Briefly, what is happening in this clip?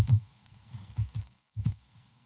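Soft clicks and taps from a computer keyboard and mouse: a scattered series of about eight to ten short, muffled knocks.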